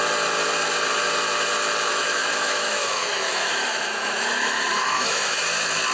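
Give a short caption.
DeWalt corded jigsaw running steadily with a laminate blade, cutting through a laminate countertop from its particleboard underside.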